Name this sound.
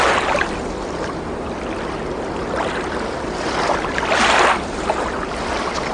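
waves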